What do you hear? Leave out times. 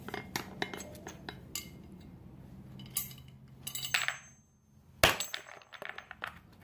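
Metal bicycle parts being handled and fitted by hand: scattered clinks and knocks.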